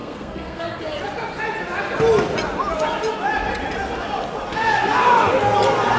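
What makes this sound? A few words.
crowd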